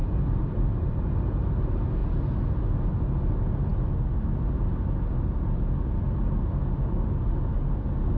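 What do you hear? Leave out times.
BMW M5 Competition cruising at steady highway speed, heard from inside the cabin: a constant low engine drone under tyre and road noise.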